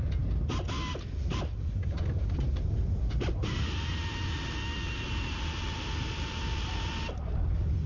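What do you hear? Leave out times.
Power ratchet spinning a fastener on the steering knuckle.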